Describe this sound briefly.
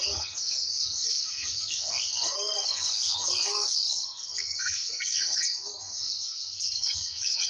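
A chorus of many small birds chirping and twittering together in an aviary: a dense, continuous high chatter.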